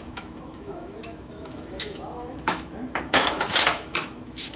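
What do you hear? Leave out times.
Worm-drive hose clamp being tightened with a screwdriver.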